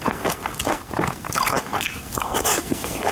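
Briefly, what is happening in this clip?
Close-miked chewing of Spam kimchi fried rice: a fast run of wet mouth clicks and lip-smacks, with a plastic spoon now and then scraping across a ceramic plate as he scoops more.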